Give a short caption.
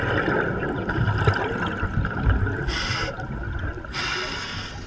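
Scuba diver breathing through a regulator underwater.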